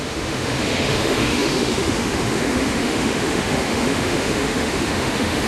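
Steady rush of flowing river water, an even noisy wash that rises slightly about half a second in.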